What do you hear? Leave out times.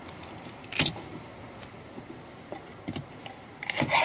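A combat knife cutting red bell peppers on a wooden cutting board.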